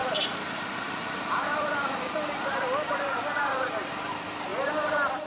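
Men's voices calling and shouting over the steady running of a vehicle engine and road noise. The sound cuts off suddenly just before the end.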